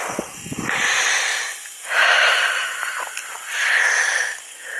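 A person breathing close to the microphone, with soft breathy exhales about every two seconds.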